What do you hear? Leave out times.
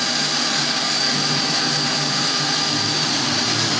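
Electric hand drill running steadily, spinning a metal plumb bob in its chuck while sandpaper held in the hand rubs against it, giving a motor whine over a sanding hiss.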